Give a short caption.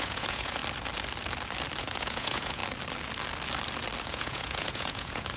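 Heavy rain falling steadily: a dense hiss of countless drops pattering on wet pavement.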